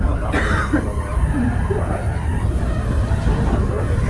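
Steady low rumble of a rack-railway steam locomotive and the carriage it is pushing, heard from inside the carriage, with a short burst of noise about half a second in.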